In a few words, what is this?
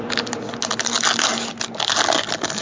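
card pack wrapper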